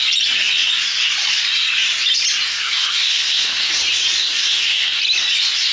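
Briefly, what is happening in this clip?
A flock of English budgerigars chattering together: a dense, continuous, high-pitched twittering and warbling of many birds at once.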